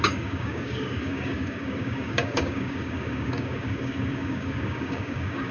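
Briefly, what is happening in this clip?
Silicone spatula scraping the last of a stir-fry out of a nonstick cooking pot onto a plate.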